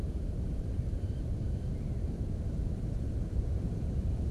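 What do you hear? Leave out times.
Steady low rumble that swells and eases a little, with no bird calls standing out.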